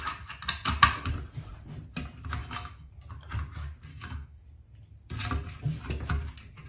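Rapid light clicking and scraping of a screwdriver turning a mounting screw into a chrome shower valve trim plate, the metal plate tapping and rubbing on the wall tile. There are two bursts of clicks with a quieter pause in the middle.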